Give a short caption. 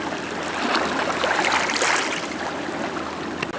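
Calm sea lapping and trickling gently among shore rocks.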